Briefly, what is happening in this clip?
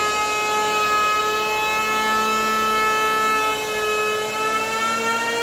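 Electric hand planer running as it shaves down a pine tabletop.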